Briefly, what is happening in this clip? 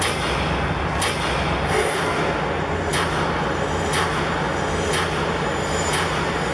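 Loud, steady noise of a large stadium crowd.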